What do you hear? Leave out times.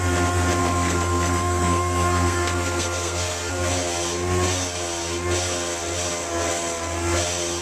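Dual-action (DA) orbital sander running steadily against a car fender, sanding away spray-can paint and primer to prep it for repainting. The sander's pitch wavers slightly as it is worked over the panel.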